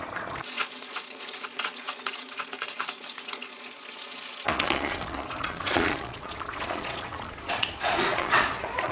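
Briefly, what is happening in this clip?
Beef curry bubbling in an open kadai, with many small pops, as its liquid cooks down over medium heat.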